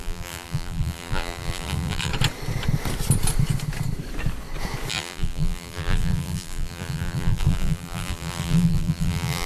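Footsteps of a person walking through grass and brush: uneven thuds with rustling and scattered clicks from handled gear.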